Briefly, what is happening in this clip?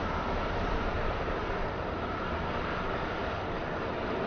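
Binter ATR 72 turboprop airliner's engines and propellers running with a steady hum and a faint whine as it rolls out on the runway after landing.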